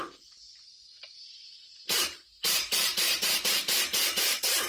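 Impact wrench running in bursts: a short burst at the start, another about two seconds in, then about two seconds of steady hammering. It is driving an 18 mm deep socket on a universal joint to break loose the nut on the lower ball joint stud.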